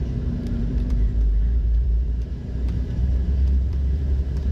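Embraer 190 cabin noise on approach: a steady low rumble from its turbofan engines and the airflow, heard from inside the cabin, with a thin steady hum that stops about two seconds in.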